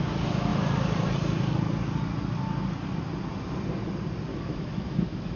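Steady low outdoor rumble with a hiss over it, with no distinct events.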